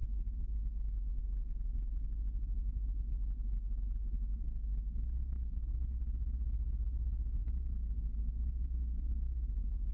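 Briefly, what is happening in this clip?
Steady low rumble of a motor vehicle driving slowly uphill, with engine and road noise heard from the vehicle carrying the camera.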